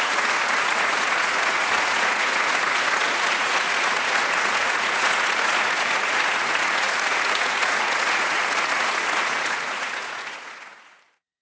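Concert-hall audience applauding steadily, a dense clapping that fades out over the last two seconds into silence.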